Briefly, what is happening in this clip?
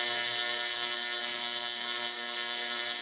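AC TIG welding arc on aluminum from a YesWelder TIG 200P set to 120 Hz AC frequency: a steady, loud buzz.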